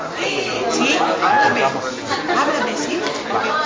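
Indistinct chatter of several people talking at once, many voices overlapping.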